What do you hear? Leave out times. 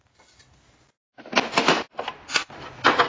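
Brown eggs being set one by one into a clear plastic egg holder, their shells clicking and knocking against the plastic cups. A few light taps come first.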